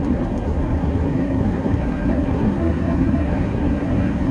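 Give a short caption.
Steady flight-deck noise of a Boeing 737-700 taxiing in after landing: a constant rumble and hum from its CFM56-7 engines at idle together with the cockpit air conditioning and equipment fans.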